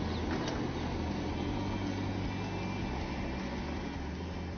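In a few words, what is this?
backhoe loader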